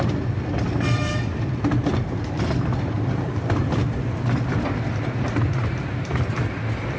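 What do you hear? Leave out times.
15-inch gauge miniature railway train running, heard from aboard an open wooden carriage: a steady low rumble of the wheels on the track.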